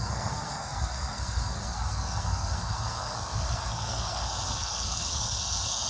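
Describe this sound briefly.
A steady, high-pitched trill of insects, typical of crickets or katydids.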